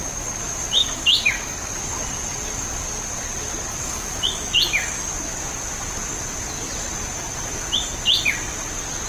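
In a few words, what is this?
bird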